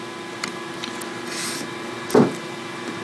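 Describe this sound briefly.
A shrink-wrapped phone box handled on a tabletop: a few light taps and clicks.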